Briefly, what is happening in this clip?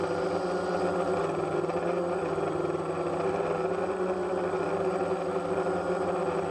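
DJI Phantom quadcopter's electric motors and propellers whirring steadily as it hovers low and descends to land, the pitch wavering slightly.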